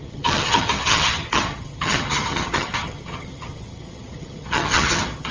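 Paintbrush dabbing and scrubbing oil paint onto canvas: faint, short brushing strokes, several in the first half and a few more near the end.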